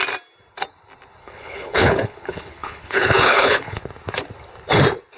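Metal clinks and knocks from handling a small alcohol stove as its burner is snuffed out: two sharper knocks, about two and five seconds in, with a brief scraping sound between them.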